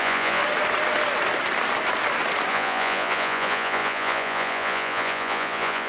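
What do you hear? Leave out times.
A large audience applauding steadily, easing off slightly.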